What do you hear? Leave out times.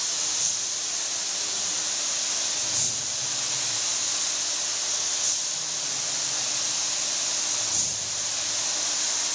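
Compressed-air spray gun hissing steadily as it sprays a lacquer top coat onto a wooden door.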